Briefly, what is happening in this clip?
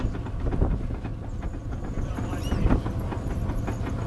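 A trawling boat's engine running steadily, under the rush of wind and wake water. Gulls call briefly now and then.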